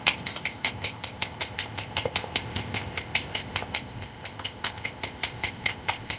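Metal fork beating raw eggs in a ceramic bowl, the tines clicking against the bowl in a fast, steady rhythm of about five or six clicks a second.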